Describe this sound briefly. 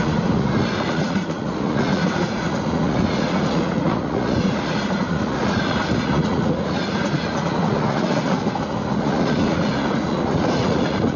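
Container freight train's loaded flatcars passing at speed close by: a steady rumble of wheels on rail with a continuous rapid clickety-clack as the wheelsets cross the rail joints.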